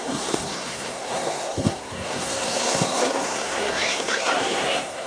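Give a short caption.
Several radio-controlled off-road race cars running laps, their motors whining up and down in pitch as they accelerate and brake, with overlapping squealing.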